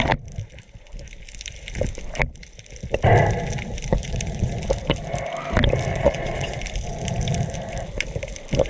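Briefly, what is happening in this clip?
Underwater gurgling and sloshing in irregular bursts, with scattered sharp clicks and knocks, as a speared moray eel thrashes on the spear shaft.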